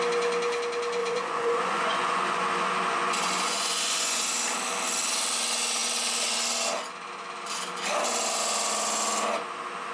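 Wood lathe running with a steady motor hum while a turning tool cuts into the spinning yellow birch bowl blank. The scraping comes in two stretches, from about three and a half seconds in and again about eight seconds in, as a marking line is scored into the wood.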